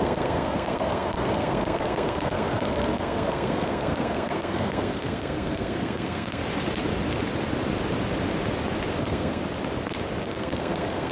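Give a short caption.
Wood campfire crackling, with irregular sharp pops and snaps over a steady low hiss.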